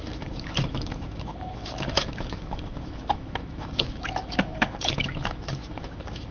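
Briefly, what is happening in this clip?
Hands washing quartered cabbages in a stainless steel basin of water: light splashes and crisp rubbing and creaking of the leaves.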